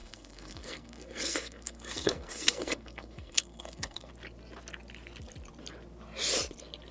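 Close-up eating sounds: chewing and biting into sauce-coated tomahawk steak and spicy instant noodles, wet and crunchy, with many small clicks and a few louder noisy bursts, the loudest about six and a half seconds in.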